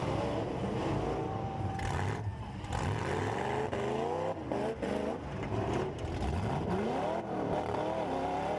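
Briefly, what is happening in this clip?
Dodge Ram pickup's V8 engine with open headers and stacks, heard from inside the cab, revving up and down repeatedly while the truck drives in a demolition derby. Its pitch rises and falls in several long sweeps, with a few short drops in level.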